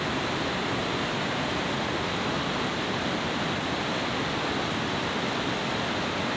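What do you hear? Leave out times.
Whitewater mountain stream rushing down a rocky cascade: a steady, even roar of falling water.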